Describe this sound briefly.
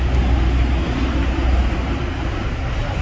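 Steady low rumble of motor vehicle noise.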